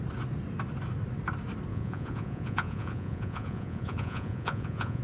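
Small irregular clicks and rubbing as fingers spin a loosened oil drain plug out of a Ford Excursion's oil pan, over a steady low hum.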